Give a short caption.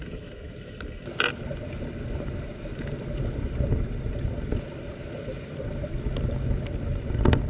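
Mountain stream water flowing over rocks, heard from under the surface: a muffled low rumble with scattered knocks and clicks.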